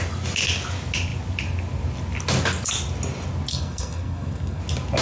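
Scattered light clicks and taps, six or so, of small objects being handled, over a steady low hum.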